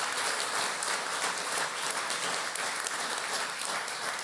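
Audience applauding steadily, a dense mass of hand claps.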